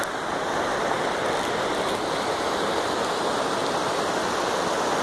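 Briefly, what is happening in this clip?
Glacier-fed mountain stream cascading over boulders: a steady, fairly loud rush of white water.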